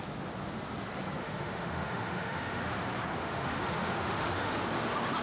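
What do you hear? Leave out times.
A road vehicle passing close by in city traffic.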